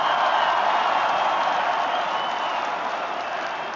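Large stadium crowd applauding, the applause slowly dying down.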